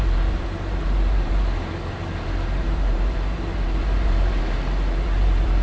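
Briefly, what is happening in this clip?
A timber truck's diesel engine running to drive its hydraulic log-loading crane.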